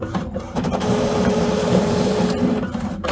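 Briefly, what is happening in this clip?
Epson EcoTank ET-8550 inkjet printer printing a nozzle check pattern.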